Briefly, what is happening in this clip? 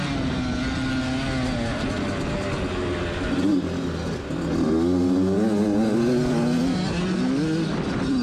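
Small youth motocross bike's engine, heard from a camera mounted on the bike, revving hard through the corners and straights of a dirt track.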